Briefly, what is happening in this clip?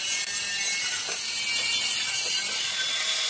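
Stick arc welding on steel: the arc gives off a steady crackling hiss.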